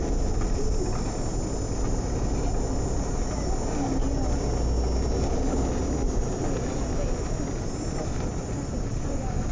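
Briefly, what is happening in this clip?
Polar-bear art car rolling slowly closer over concrete.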